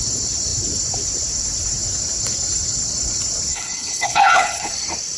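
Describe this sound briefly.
Insects chirring steadily and high-pitched.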